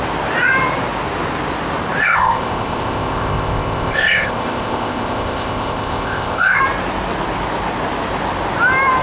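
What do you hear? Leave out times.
Grey tabby house cat, left alone in a flat, meowing over and over.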